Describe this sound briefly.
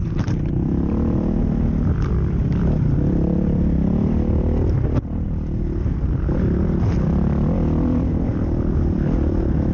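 Husqvarna FE350 enduro motorcycle's single-cylinder four-stroke engine running under shifting throttle, its note rising and falling as it climbs a rough trail. A few sharp knocks and clatter come from the bike going over rocks.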